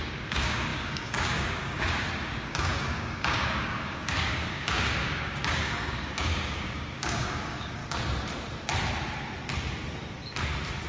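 A basketball being dribbled on a hardwood gym floor, a steady bounce about three times every two seconds, each bounce echoing through the large hall.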